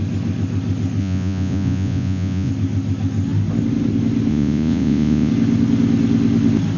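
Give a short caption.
2008 Ford Mustang's 4.0 L V6 with a Cherry Bomb glasspack exhaust running as the car is driven slowly across the yard.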